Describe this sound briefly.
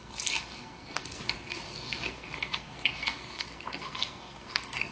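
A man chewing and biting a piece of breaded fried chicken topped with cheese and pepperoni, close to the microphone: faint irregular mouth clicks and smacks.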